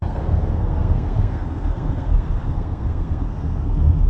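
Road and engine noise heard inside a moving car: a steady low rumble with a hiss of tyre and wind noise over it, cutting in suddenly at the start.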